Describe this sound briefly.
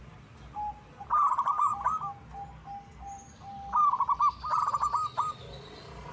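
Zebra dove (perkutut) cooing.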